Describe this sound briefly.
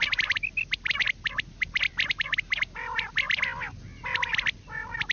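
Common quail calling: short, high call notes repeated rapidly in groups, with brief gaps between them. This is a recorded call of the kind played as a lure for netting quail.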